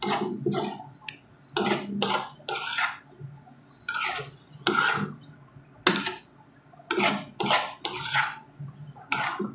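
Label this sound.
frying pan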